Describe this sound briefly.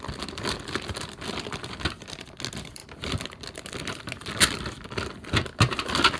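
Clear plastic packaging bag crinkling and crackling as it is torn open and handled.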